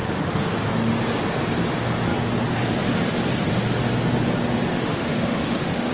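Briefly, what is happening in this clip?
Steady rush of ocean surf and wind.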